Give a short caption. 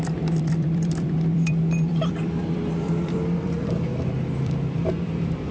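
Steady low engine hum.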